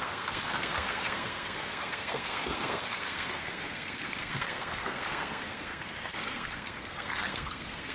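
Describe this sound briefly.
Small waves breaking and sea water washing over a shallow, rocky shoreline.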